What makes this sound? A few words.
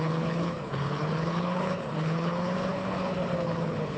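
car engine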